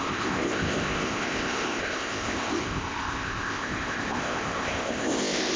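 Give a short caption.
Small sea waves breaking and washing up the sand in a steady surf.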